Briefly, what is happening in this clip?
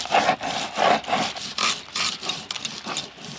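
Scraping and knocking of kitchen work: spice paste ground on a stone slab with a stone roller, and onions sliced on a curved blade.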